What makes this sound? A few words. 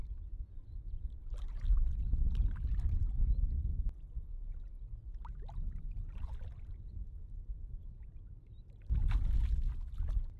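water splashing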